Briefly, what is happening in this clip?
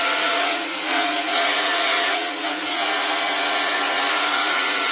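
Pégas Precision Scroll Saw running with a steady hum and its blade sawing through a wooden board, cutting the outer contour of fretwork letters, with occasional sharp ticks.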